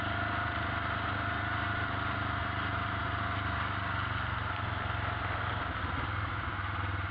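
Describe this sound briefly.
Side-by-side UTV's engine running steadily as it drives along a grassy trail, heard from inside its cab.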